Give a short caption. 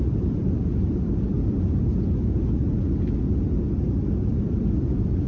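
Steady low rumble of a Lufthansa Airbus A340's engines and wheels, heard from inside the passenger cabin as the four-engine airliner rolls along the runway.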